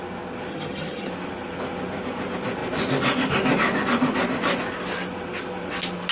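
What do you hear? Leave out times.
Bar clamps being loosened and taken off a glued-up dovetailed wooden box, with a series of sharp metal-and-wood knocks and clanks.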